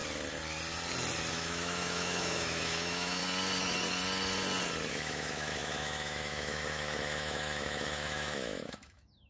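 Troy-Bilt TB80EC 27cc two-stroke string trimmer engine running, revving up and down on a test run after its gearbox was replaced. It shuts off about eight and a half seconds in, dropping in pitch and stopping abruptly.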